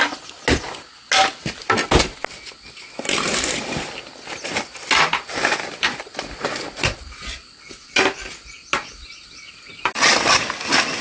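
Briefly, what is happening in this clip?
A long knife chopping into fallen banana stems and leaves: about a dozen sharp chops at irregular gaps.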